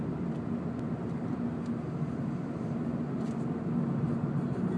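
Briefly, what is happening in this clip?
Steady low engine hum and road rumble from a car driving at moderate speed, heard from inside the closed cabin.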